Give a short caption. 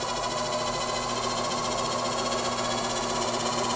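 Brushed motor driving a three-phase generator by belt, running under load with a steady hum and whine that slowly grows louder and higher as its speed is raised.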